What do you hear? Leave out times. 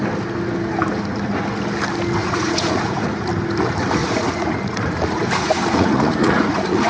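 Paddle strokes splashing and water sloshing around a surfski, with wind on the microphone.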